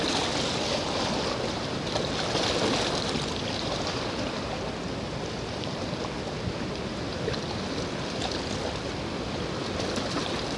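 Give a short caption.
Steady rush of wind and sea surf at the water's edge, with no other sound standing out.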